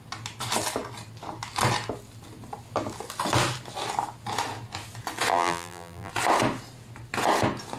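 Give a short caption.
Chef's knife chopping red bell pepper on a wooden cutting board.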